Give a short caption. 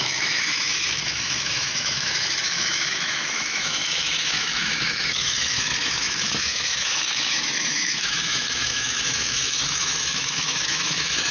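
Trackmaster Bertram battery-powered toy engine running along plastic track, its small motor and gearbox whirring steadily with a light rattle of wheels on the track.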